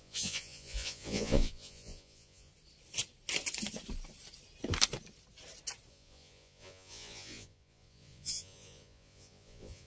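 Lawn cotton fabric rustling as lengths of unstitched suit cloth are handled, lifted and spread out, in short irregular rustles.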